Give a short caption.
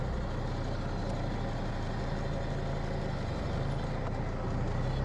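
New Holland 4040F tractor's diesel engine running steadily while driving a vineyard row with a hydraulic vine-canopy trimmer working.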